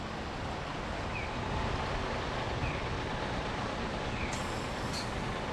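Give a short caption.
Diesel bus engines and road traffic: a large coach's engine climbs in pitch as it pulls away.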